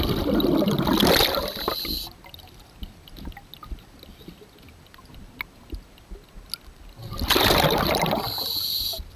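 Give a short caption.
A diver breathing through a regulator underwater.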